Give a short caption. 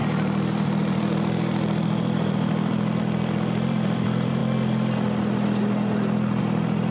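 Engine of a ride-on miniature railroad locomotive running with a steady drone.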